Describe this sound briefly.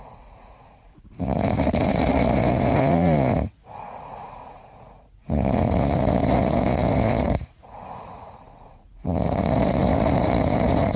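Grey cat snoring in its sleep.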